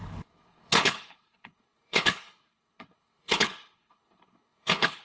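Brad nailer driving nails into pine trim: four sharp double cracks, a little over a second apart.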